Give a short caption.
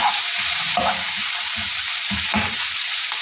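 Sliced onions sizzling in hot oil in a non-stick frying pan, with a steady hiss. A wooden spoon stirs them, scraping and knocking against the pan in quick, uneven strokes. The onions are being fried until light brown.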